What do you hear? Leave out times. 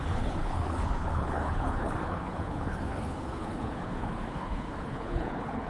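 City street traffic noise: a motor vehicle passing close by.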